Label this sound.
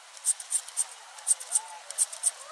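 valve seat cutter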